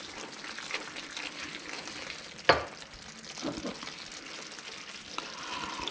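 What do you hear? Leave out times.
Cream sauce simmering in a frying pan while a wooden spoon stirs it, with a few sharp knocks of the spoon against the pan.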